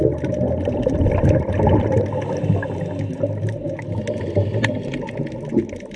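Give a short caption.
Scuba diver breathing through a regulator underwater.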